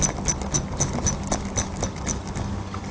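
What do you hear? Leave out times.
Small spinning reel being wound.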